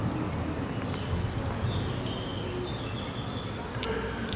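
Outdoor background with a steady low rumble and a few faint, short bird chirps. Near the end come a couple of small sharp clicks as a wooden pipe is handled.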